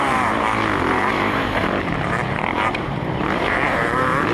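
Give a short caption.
Motocross dirt bike engine heard close up from the rider's own bike, revving up and falling back again and again as it accelerates through the track's turns and jumps.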